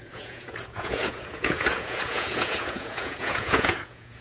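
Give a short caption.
Lip glosses in clear plastic packages being handled and set down one after another on a cutting mat: irregular plastic rustling with a few soft clicks as the packages are put down.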